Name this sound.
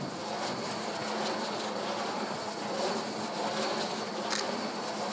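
engine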